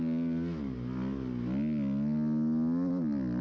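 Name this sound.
dirt bike engine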